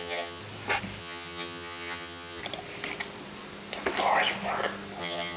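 A whispered voice among scattered small clicks and taps, with a denser, louder stretch about four seconds in.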